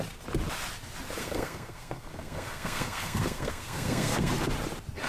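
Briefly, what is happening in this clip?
Irregular clothing rustles and small knocks as a person shifts about in a car's driver seat and handles a knit beanie.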